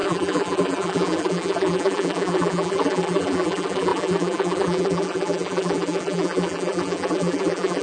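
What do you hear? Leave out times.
A tractor-drawn tar boiler rig running steadily: the diesel tractor engine and the boiler's oil-fired burner together give a loud, even, fast mechanical chatter without a break.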